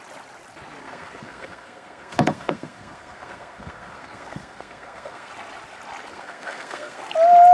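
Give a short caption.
Kayak paddles dipping and splashing in a flowing river, with a steady rush of water.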